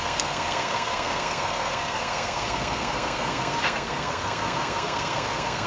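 Large vehicle engine idling steadily, a low rumble with a constant whine over it, plus two faint brief ticks.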